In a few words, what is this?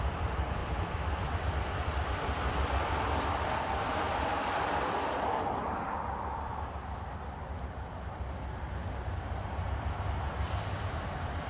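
train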